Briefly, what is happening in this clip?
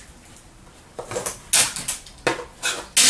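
Handling noises from trading cards and card boxes being moved on a counter: irregular taps, clicks and rustles, with a few sharper knocks.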